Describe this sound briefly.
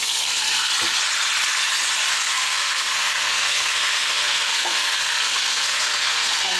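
Marinated chicken frying in hot cooking oil in a small pan.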